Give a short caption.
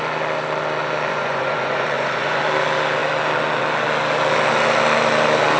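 Powered parachute's propeller engine running with a steady drone that grows louder as the trike comes in low.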